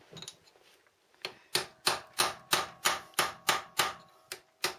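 Light hammer taps, about three a second, starting about one and a half seconds in after a few faint clinks. The hammer is gently bending the lock-washer tab over the motorcycle's front sprocket nut.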